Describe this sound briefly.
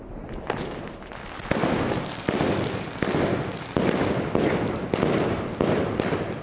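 Röder Nishickeria 30 mm firework cake firing. A hiss comes first.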